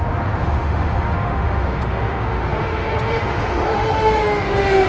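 Steady rumble of interstate highway traffic. About halfway in, a droning engine tone joins it and slowly falls in pitch.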